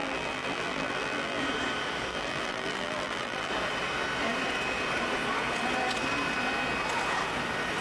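Steady airport background noise: a constant rushing hum with a thin high whine running through it, typical of a parked jet airliner and the ramp around it.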